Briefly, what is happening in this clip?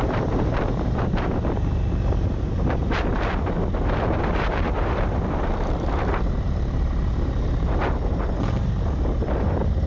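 The 2022 Indian Chief Dark Horse's air-cooled Thunderstroke 116 V-twin runs steadily as the bike rides along, with heavy wind buffeting on the camera microphone.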